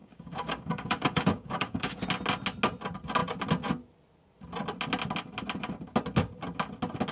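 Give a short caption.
Long-haired hamster gnawing on its clear plastic cage, rapid scratchy clicks of teeth on plastic.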